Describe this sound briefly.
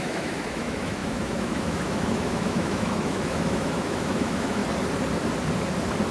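Mountain stream cascading over rock slabs in a small waterfall: a steady, loud rush of water.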